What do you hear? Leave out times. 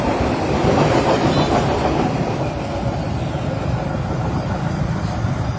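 Passenger train coaches running past close by.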